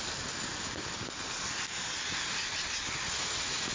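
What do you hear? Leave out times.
Wood campfire crackling.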